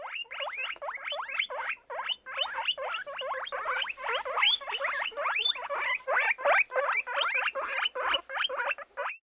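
Guinea pig squeaking in a rapid series of short rising squeaks, about four or five a second, that stops shortly before the end.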